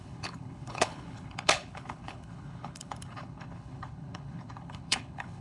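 LOL Surprise toy packaging and its insert being handled and opened: scattered clicks, taps and crinkles, the sharpest about a second in and another near the end.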